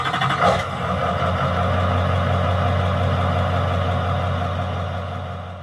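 Recycling lorry's engine running steadily, a deep even hum that starts abruptly, with a brief louder burst a little under half a second in, then fades out near the end.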